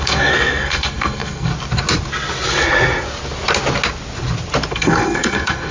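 Small metal washers and nuts clicking and scraping against a bolt and a screwdriver tip as they are worked into place by hand. Irregular sharp clicks come a few times a second, with a couple of brief scrapes.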